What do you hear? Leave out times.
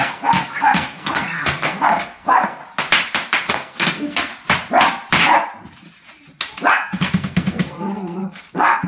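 Bubble wrap popping and crackling in dense, irregular snaps as a toddler steps on it, with a small dog barking and yipping.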